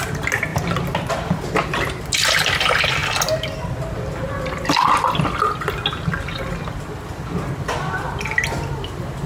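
Milk being poured from a carton into a plastic measuring glass and tipped from the glass into a plastic mixing bowl, in several uneven splashy pours with small knocks between them.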